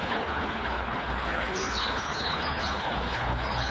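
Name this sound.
ambient noise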